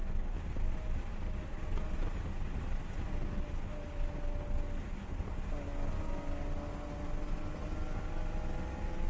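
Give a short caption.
Race car engine running at high revs under full throttle, heard from inside the cabin over a heavy low drone of wind and road noise.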